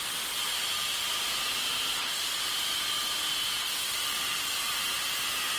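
Corded electric drill fitted with an abrasive disc, running flat out and grinding against a workpiece: a loud, steady high whine over a harsh rasping noise.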